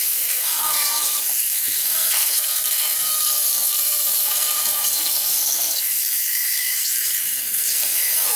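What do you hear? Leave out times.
Small hand-held disc grinder running continuously, grinding the steel floor pan of a 1966 Ford F100 for a patch panel. A steady high hiss with a whine that wavers in pitch as the disc bears on the metal.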